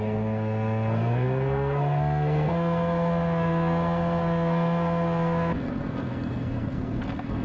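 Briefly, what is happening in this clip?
Scattered knocks and rattles of handling in an inflatable dinghy.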